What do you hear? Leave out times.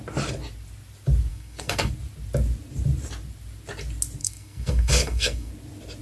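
Metal clicks, knocks and duller clunks from handling the tailstock of an Andrä & Zwingenberger Präzima Z5 watchmaker's lathe as it is set onto the bed and clamped.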